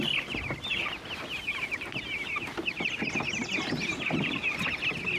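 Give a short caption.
A batch of young Cornish cross meat chicks peeping constantly in rapid high chirps, with a few soft knocks mixed in.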